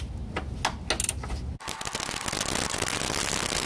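Ratcheting 10 mm wrench clicking in short strokes as it works a rusted nut on the parking brake cable bracket. About two seconds in, a louder, dense scraping and crackling noise takes over.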